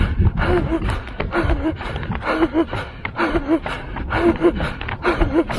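A runner breathing hard in a steady rhythm, panting with a short voiced gasp on each breath, close to a head-mounted camera, with footfalls on asphalt.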